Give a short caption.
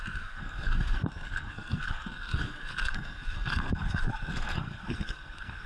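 Rapid, irregular thuds of a running Gordon Setter's strides, jolting the GoPro camera on her collar as her paws pound the wet sand.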